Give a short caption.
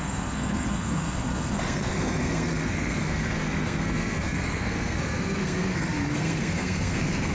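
Steady outdoor background of road traffic and wind noise.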